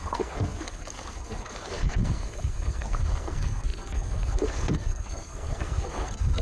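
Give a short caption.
Kayak paddle strokes: the blade dipping and splashing in the water, with drips and a few louder sharp splashes or knocks scattered through. Under it runs a low rumble of wind on the microphone.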